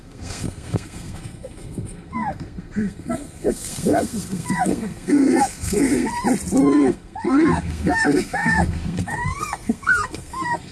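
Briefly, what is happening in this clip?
Three-week-old Goldendoodle puppies whining and whimpering.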